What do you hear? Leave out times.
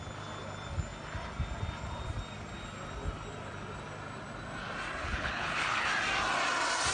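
Small RC jet's engine whining overhead.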